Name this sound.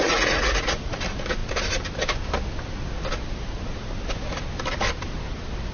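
foam handling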